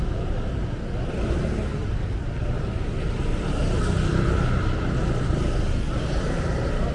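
Street ambience of a busy city road: a steady low rumble of car traffic passing.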